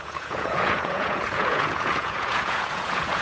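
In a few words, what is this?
vehicle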